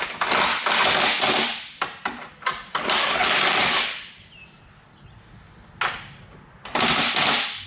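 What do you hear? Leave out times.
Cordless impact gun hammering in three bursts of rapid rattling blows, running down bolts on a truck radiator assembly, with a few short clicks between.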